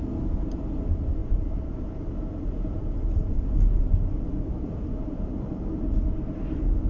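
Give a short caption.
Car driving along a road, heard from inside the cabin: a steady low rumble of tyres and engine.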